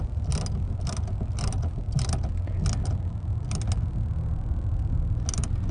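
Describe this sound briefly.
Ratchet clicking in a run of short, irregular strokes as the battery terminal clamp is tightened to reconnect the car's battery.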